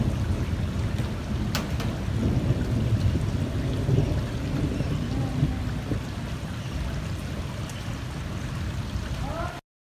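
Rainwater running down a flooded street, a steady rushing trickle, with a sharp click about one and a half seconds in; it cuts off abruptly near the end.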